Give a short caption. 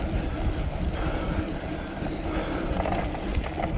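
Cyclocross bike being ridden hard over a rough course: a steady rolling and rattling noise from the tyres and bike, with wind on the microphone.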